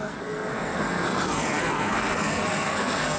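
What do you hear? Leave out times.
Road vehicles passing at speed on an expressway.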